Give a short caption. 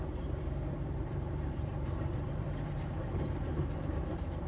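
Crawler bulldozer's diesel engine running steadily while working, its pitch shifting a few times.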